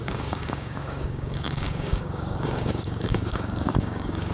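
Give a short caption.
Footsteps on bare shoreline rock: scattered sharp clicks and scuffs of shoes, over a steady low hum.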